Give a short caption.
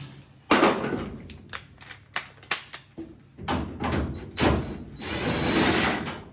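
Metal clicks and clanks as the gear shifter's base bolts are worked loose on the bus's steel floor, first with a ratchet wrench.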